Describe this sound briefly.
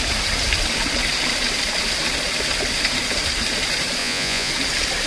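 River water flowing steadily.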